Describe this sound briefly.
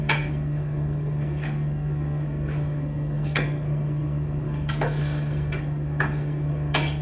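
Spoon and fork clinking and scraping on a plate while eating, about a dozen short, irregular clicks, over a steady low hum.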